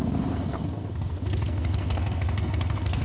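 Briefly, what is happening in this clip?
Motorcycle engine running while riding, with wind on the microphone.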